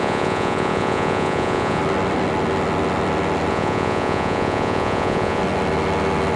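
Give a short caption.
Paramotor engine and propeller running steadily at cruise power in flight, a constant even drone from close behind the pilot.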